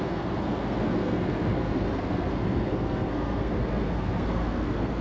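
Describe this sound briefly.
Steady wind noise on the microphone over the rush of the open sea, with a constant low hum from the cargo ship's engine underneath.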